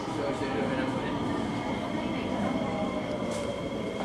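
SMRT C751B metro train heard from inside the car as it runs into the station: a steady rumble and hiss of the running train with a faint steady whine.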